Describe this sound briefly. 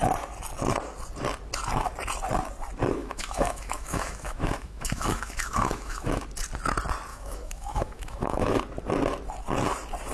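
Close-miked crunching and chewing of hard, sugar-coated blue candy cubes: a dense run of crisp crunches throughout.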